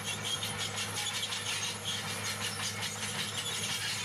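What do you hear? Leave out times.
Crawler bulldozer working: its diesel engine running steadily under a dense metallic clatter and squeal of the steel tracks.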